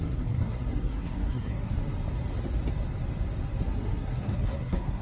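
A coin scraping the scratch-off coating of a lottery ticket in a few short strokes, over a steady low rumble.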